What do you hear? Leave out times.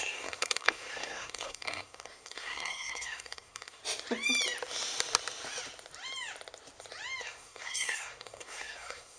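Week-old Ragdoll kitten mewing over and over, about a dozen high squealing cries that each rise and fall in pitch, with short soft clicks in between. These are the cries of a hungry newborn kitten wanting its turn at the milk.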